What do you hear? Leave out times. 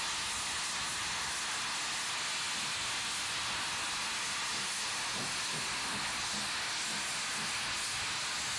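LSWR T3 4-4-0 steam locomotive hissing loudly and steadily as steam blows from its open cylinder drain cocks while it draws slowly ahead.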